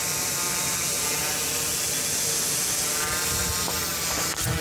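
F450 quadcopter drone flying overhead, its brushless motors and propellers giving a steady buzzing whine. Two sharp clicks near the end, the second the louder.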